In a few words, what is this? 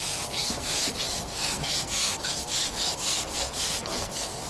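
fishing pole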